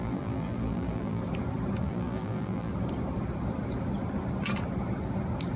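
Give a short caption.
Steady low hum in the background.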